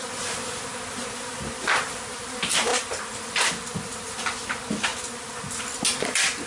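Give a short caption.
A swarm of bees buzzing, a steady dense hum of many bees in flight.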